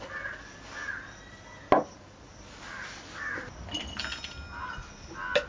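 Glass spice jars and small brass cups being handled and set down: a sharp knock about two seconds in, clinks with a brief ringing around four seconds in, and a quick run of knocks and clatter near the end.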